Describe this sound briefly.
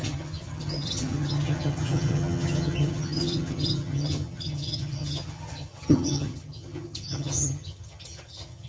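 Mixed flock of small aviary birds feeding: scattered chirps and calls, wing flutters and the small clicks of pecking.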